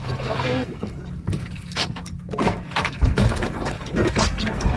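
Water slapping against a boat's hull, with scattered sharp knocks and a low steady hum underneath.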